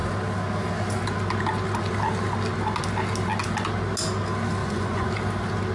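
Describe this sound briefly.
A spoon stirring and tapping in a glass food-processor bowl of smooth soup: scattered light clinks.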